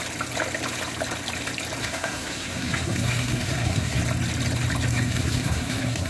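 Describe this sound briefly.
Water running and trickling through a PVC drain pipe.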